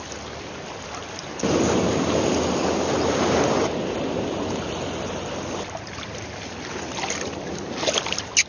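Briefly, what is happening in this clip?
Atlantic seawater washing against shoreline rocks, with wind on the microphone.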